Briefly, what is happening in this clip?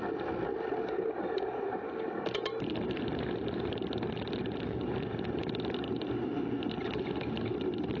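Mountain bike ridden along a dirt trail, heard through a helmet-mounted action camera: wind buffets the microphone and the bike rattles and clicks over the ground in a loud, steady rush.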